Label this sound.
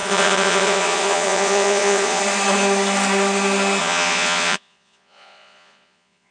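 orbital sander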